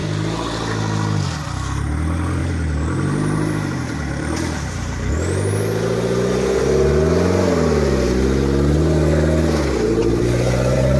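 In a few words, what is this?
SUV engine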